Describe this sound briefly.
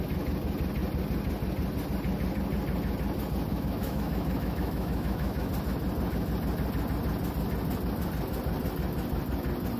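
Vintage John Deere two-cylinder tractor engine running steadily with a rapid, even pulsing beat.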